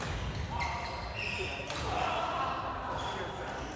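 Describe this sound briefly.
Badminton rally: sharp racket strikes on the shuttlecock at irregular intervals, with footfalls on the wooden court and background voices, echoing in a large sports hall.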